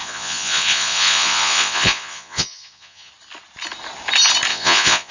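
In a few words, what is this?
handling noise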